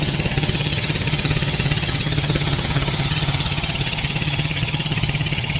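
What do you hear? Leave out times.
Engine of a pond-dewatering pump running steadily with a fast, even beat, drawing the water out of the pond.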